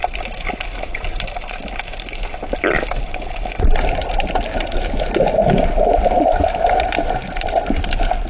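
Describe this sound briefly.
Water sloshing and bubbling around a camera at and under the surface while snorkeling, with many small clicks and crackles throughout. A sharp low knock.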